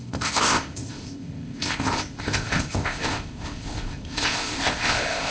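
Packaging rustling and crinkling as a mailed book is unwrapped by hand, with a short louder handling noise just under a second in.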